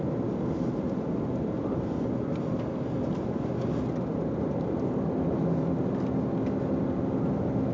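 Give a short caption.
Steady drone of a Toyota Tacoma pickup heard from inside the cab while driving: engine and tyres on a snow-packed road, with a few faint ticks and rattles.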